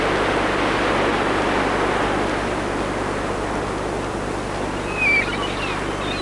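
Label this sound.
waves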